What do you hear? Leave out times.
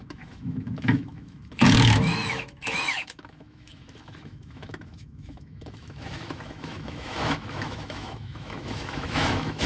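Hand tools working the 15/16-inch bolts on the skid plate of a John Deere 640D skidder: scattered metal clicks, clanks and scrapes.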